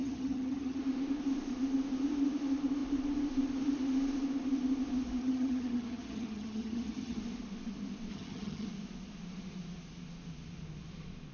Soundscapes > Nature
Wind singing
Wind moving through electricity cables produces a howling, ghostly, and eerie effect. Field recording, taking advantage of the electric wires acting as an instrument's strings, as the wind rushes through them.
eerie, field, ghostly, haunting, howling, recording, singing, spooky, wind